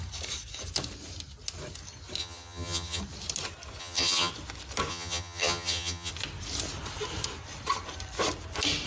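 Irregular light clicks and taps of a serpentine belt being worked by hand around the crank pulley and tensioner, belt and fingers knocking against the engine's metal parts. The sharpest knock comes about eight and a half seconds in.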